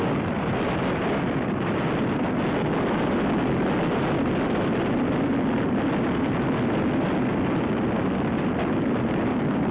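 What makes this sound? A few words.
wind noise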